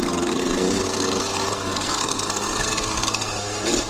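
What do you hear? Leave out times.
2003 Yamaha YZ125's single-cylinder two-stroke engine under way, revving up and dropping back again and again as the bike is ridden and shifted on a dirt trail.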